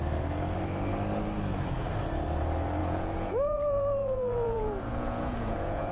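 Yamaha MT-15's single-cylinder engine running under way, its pitch climbing slowly as it pulls, then a sharp rev rise about three seconds in that falls away gradually as the throttle is eased off.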